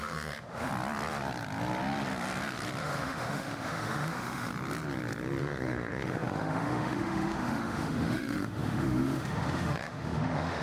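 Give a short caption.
Several motocross bikes' engines at race pace, revving up and falling back again and again as the throttle opens and closes, often more than one engine at once.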